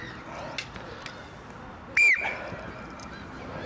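A single short, shrill whistle blast about two seconds in, over the faint sound of players moving about, with a couple of light knocks before it.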